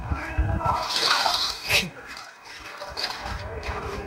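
Shallow muddy water splashing and sloshing around a person wading and moving his hands through it, with faint voices.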